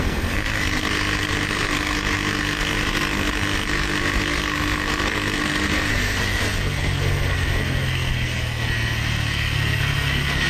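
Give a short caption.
1970 BSA Starfire B25's 250cc single-cylinder four-stroke engine running under way at a steady pace. Its note changes in steps several times as the engine speed changes.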